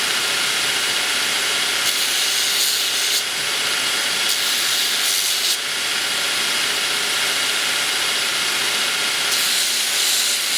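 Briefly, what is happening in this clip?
Belt grinder grinding a small steel hilt fitting, a steady hissing rasp of steel on the abrasive belt.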